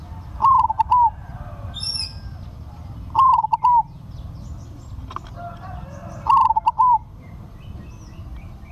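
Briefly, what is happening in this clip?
Crossbred zebra dove (perkutut) cooing.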